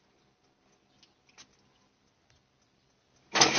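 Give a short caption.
Fingers handling a small plastic iPhone charger plug: two short rubbing rustles and a few light clicks, over faint steady ticking.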